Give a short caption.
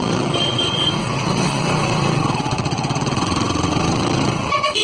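Yamaha R15 motorcycle engine running under way, heard from a camera mounted on the bike, with road noise.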